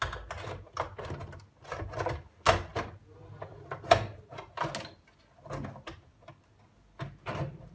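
Siemens dishwasher's plastic control panel being handled and fitted onto the top of the door: irregular plastic clicks, knocks and rattles.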